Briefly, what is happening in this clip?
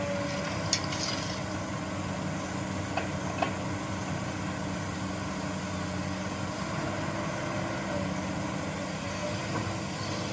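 Diesel engine of a Komatsu hydraulic excavator running steadily as it digs and loads earth into a dump truck. Sharp knocks come a few times.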